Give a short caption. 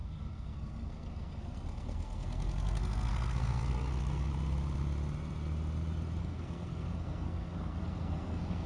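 Engines of WWII German military vehicles passing one after another on a dirt track: a VW Kübelwagen, a large Wehrmacht half-track and a VW Schwimmwagen.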